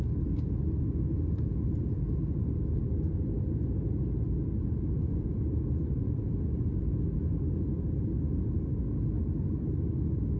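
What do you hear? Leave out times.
Cabin noise of a flydubai Boeing 737 at takeoff power, heard from a window seat over the wing: a steady low rumble of the engines and rushing air through the takeoff roll, liftoff and climb, with a faint steady whine above it.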